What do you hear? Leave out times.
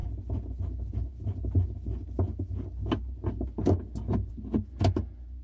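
A screwdriver and hands working screws out of a refrigerator's plastic rear evaporator cover panel: many small irregular clicks and knocks of metal on screw heads and plastic. A steady low hum runs underneath.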